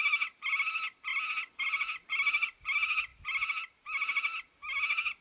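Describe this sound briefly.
Juvenile peregrine falcon calling.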